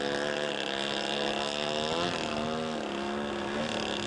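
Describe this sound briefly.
RC MXS aerobatic plane's engine and propeller.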